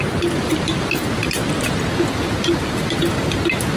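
A wooden spoon scraping and tapping inside a plastic jar as soaked rice is knocked out into a pan of water, giving irregular small clicks and ticks with a wet squish.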